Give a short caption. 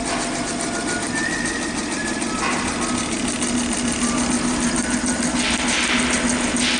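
ROYAL YHC1501 single-head multi-needle embroidery machine stitching a logo onto a shoe: a fast, even needle clatter over a steady low hum.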